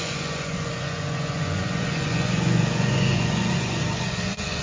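Starq 2100-watt electric pressure washer running steadily, its motor and pump humming under the hiss of the foam cannon spraying shampoo foam.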